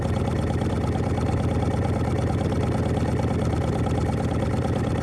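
Carette hot-air engine running steadily with a fast, even mechanical beat, driving a tinplate toy carousel round by a string belt.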